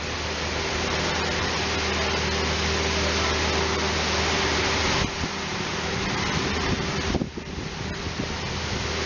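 Bobcat T630 compact track loader's diesel engine running steadily as the loader drives forward with a full bucket of dirt, a low steady hum under a noisy rush, dipping briefly twice, about five and seven seconds in.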